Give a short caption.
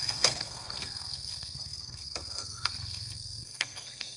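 Steady high chirring of crickets and other insects, with scattered sharp knocks and clatter of bamboo poles being handled and tied into a fence.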